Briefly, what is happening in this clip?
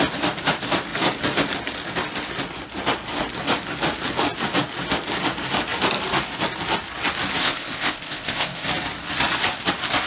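Clear plastic bag of buttered popcorn being shaken hard, the plastic crinkling and rustling with the popcorn tumbling inside as the butter and mochi-crunch-and-nori seasoning are mixed in.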